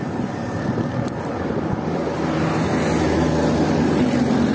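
Motor-vehicle traffic: a steady engine drone over road noise, growing slightly louder from about two seconds in.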